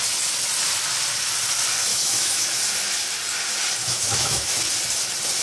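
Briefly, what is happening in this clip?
Handheld shower spray hissing steadily onto a blue-and-gold macaw and the plastic bucket it stands on, with a few brief louder flurries, about three, as the macaw flaps its wet wings in the water.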